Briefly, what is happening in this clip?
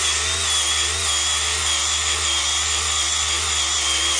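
Cordless AC Delco mini rotary polisher running steadily, its foam pad buffing polish into car paint.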